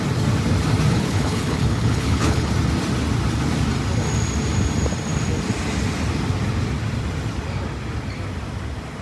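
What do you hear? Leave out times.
Passenger train running on the track, heard from on board.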